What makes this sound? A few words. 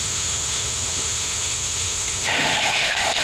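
frying oil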